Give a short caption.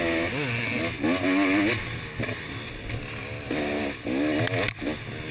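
Dirt bike engine revving up and down over and over as the throttle is opened and closed, its pitch rising and falling in short surges. A few sharp knocks stand out along the way.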